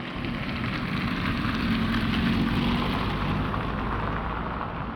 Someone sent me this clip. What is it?
Sound effects > Vehicles
seat ibiza
Car, field-recording, Tampere